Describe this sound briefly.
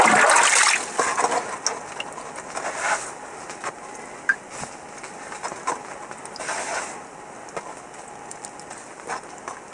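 Gloved hands sloshing and splashing in a pool of muddy water, feeling for and rinsing a dug-up Bakelite flask cup.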